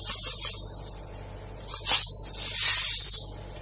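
Dry couscous grains poured from a cup into hot spiced broth in a stainless steel saucepan, making a faint hissing rustle in three short bursts.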